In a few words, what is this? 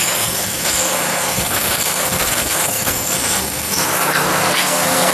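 table saw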